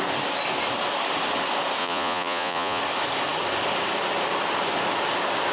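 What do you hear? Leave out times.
Foundation drilling machinery working a steel pile casing: a loud, steady mechanical grinding and rumble.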